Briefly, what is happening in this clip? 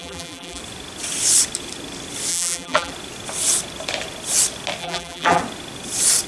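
Thin leather lace being pulled by hand through a tight braid.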